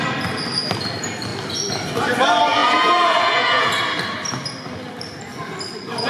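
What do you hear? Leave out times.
A basketball bouncing on a hardwood gym floor as players dribble it up the court, with scattered short high squeaks from sneakers on the floor.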